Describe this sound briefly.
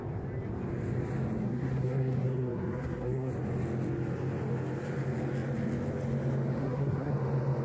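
Crate Sportsman dirt-track race cars' V8 engines running hard around the track, a loud, steady engine drone that holds its pitch.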